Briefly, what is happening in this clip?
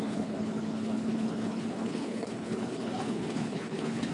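Volvo B10BLE bus heard from inside the saloon while under way: a steady engine and drivetrain drone with its engine cooling fan running.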